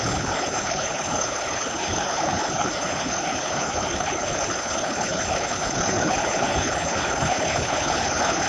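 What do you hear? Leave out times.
Shallow creek riffle: water running steadily over rocks.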